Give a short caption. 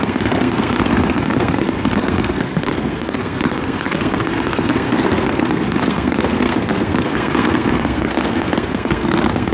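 Fireworks exploding in a dense, unbroken barrage: many rapid bangs and crackles overlapping throughout.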